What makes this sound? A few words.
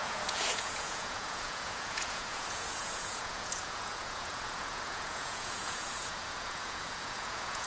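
insects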